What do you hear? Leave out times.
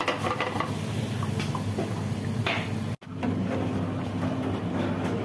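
Diced food frying in a metal pan, sizzling while it is stirred and scraped with a few short clicks, over a steady low hum of the kitchen's extraction.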